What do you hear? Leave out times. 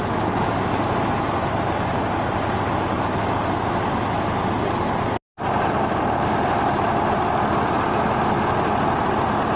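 Wheat thresher driven by a New Holland Ghazi 65 hp diesel tractor, running steadily under load as crop is fed in: a loud, even mechanical din of the threshing drum and the tractor's engine.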